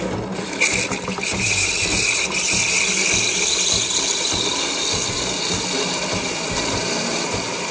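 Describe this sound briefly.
Siemens EQ.300 bean-to-cup coffee machine frothing milk in the glass through its steam milk nozzle.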